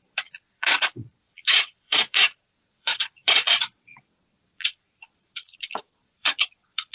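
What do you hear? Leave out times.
Small pebbles being set down one at a time on a glass tabletop: a long, irregular run of sharp clicks and clacks, some in quick little clusters.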